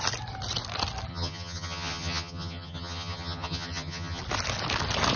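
Paper burger wrapper crinkling and rustling steadily as hands unfold it, with many small crackles.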